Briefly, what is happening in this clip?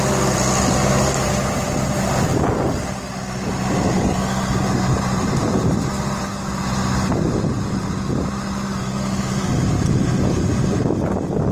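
Kubota tractor's diesel engine running steadily under load while pulling a disc plough through dry soil.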